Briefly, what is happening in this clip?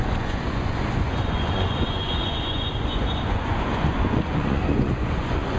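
Steady road traffic noise from a busy city road, with wind rumbling on the microphone.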